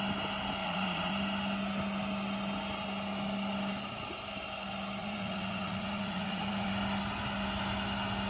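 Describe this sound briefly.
2008 International 7400 sign-crane truck's diesel engine running steadily and driving the hydraulics while the Elliott Skywalk boom is lowered and retracted, with a steady hum.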